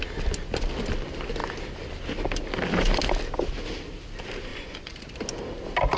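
Mountain bike rolling over a dirt singletrack, with scattered clicks and rattles from the bike on the rough ground. About five and a half seconds in, leaves and branches brush loudly across the helmet camera, the loudest sound, and then the sound cuts out suddenly.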